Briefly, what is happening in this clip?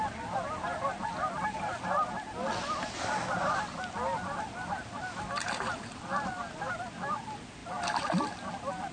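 A distant flock of sandhill cranes calling, many overlapping calls in a steady, faint chorus, with ducks among them.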